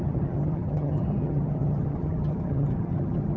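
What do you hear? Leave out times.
Steady low cabin noise of a jet airliner in cruise, the even sound of engines and airflow, with a few faint clicks.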